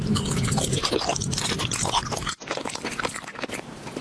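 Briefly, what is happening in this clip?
Close-up eating sounds of gummy candy being bitten and chewed.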